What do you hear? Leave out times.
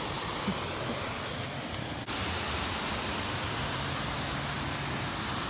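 A waterfall's steady rush of falling water.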